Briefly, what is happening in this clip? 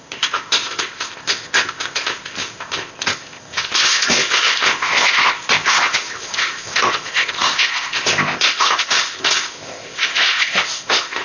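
Screwdriver turning screws into a plastic washing-machine door ring: long runs of rapid clicking and plastic rattling, pausing briefly a few times.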